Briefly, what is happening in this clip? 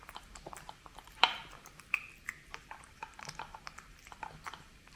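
A cat eating from a bowl: faint, irregular chewing and crunching, many small sharp crunches.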